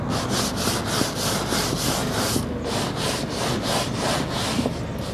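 A stiff brush scrubbing back and forth on the Hypalon tube of an inflatable dinghy, in quick rasping strokes about three a second, working old glue off with contact cleaner.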